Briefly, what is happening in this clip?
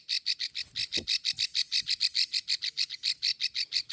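Female plain prinia (prenjak sawah) giving its long 'klik' call.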